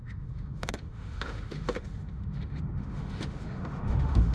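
Scattered plastic clicks, knocks and rubbing as a new EVAP charcoal canister is pushed and worked into its mount, with a louder low rumble of handling near the end.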